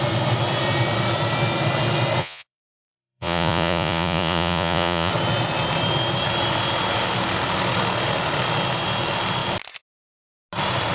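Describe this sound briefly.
MD 500-series helicopter's turbine engine running on the ground as the rotor spins up.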